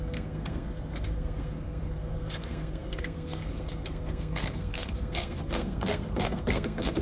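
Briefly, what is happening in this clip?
Hand tool clicking in irregular runs, with some rubbing and scraping, as screws are driven into a Jeep door's interior panel.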